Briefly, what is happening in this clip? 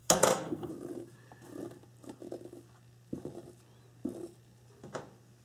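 Wooden fork scraping chlorophyll paste off a cloth towel and gathering it into a small glass bowl.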